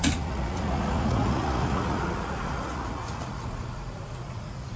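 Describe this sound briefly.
Dough balls deep-frying in a wok of hot oil, the oil sizzling steadily over a low hum.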